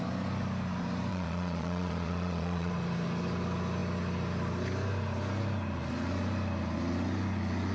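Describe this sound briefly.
An off-road 4x4's engine running loud and steady, its pitch shifting up and down a few times as the revs change.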